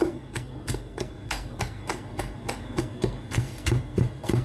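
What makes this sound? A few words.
spoon and bowl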